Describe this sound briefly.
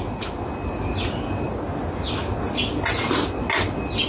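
A metal spoon and fork clinking against a plate a few times as food is scooped up.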